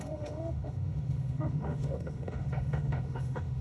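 Hens clucking as they feed. A short warbling call comes near the start, and about halfway in there is a quick run of short, evenly spaced clucks, all over a steady low hum.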